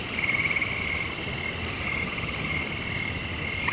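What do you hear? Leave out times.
Night swamp chorus.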